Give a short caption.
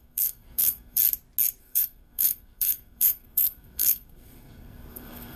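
Mechanical clicking: scattered light handling clicks.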